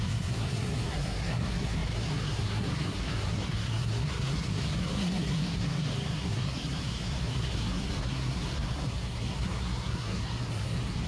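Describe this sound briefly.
Street traffic noise in a crowded market lane: motorbike and van engines running and passing close by, over a steady low rumble.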